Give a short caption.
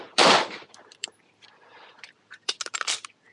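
Sig Sauer P365 pistol shots during a timed IDPA course of fire.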